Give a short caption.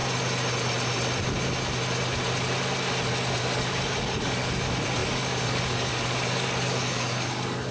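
Front wheel hub of a 2003 Pontiac Grand Am GT spinning under engine power with the car on stands: a steady running drone with grinding from the worn front hub bearing.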